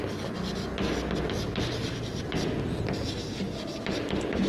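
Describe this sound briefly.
Chalk writing on a blackboard: a string of short, irregular taps and scrapes as each stroke is made.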